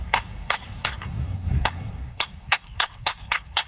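An AK magazine striking the lowered hammer of a loaded 1873-pattern single-action Army revolver in .45 Long Colt, about ten sharp metallic knocks that come faster in the second half. These are blows meant to set off the round by hitting the hammer; no shot goes off.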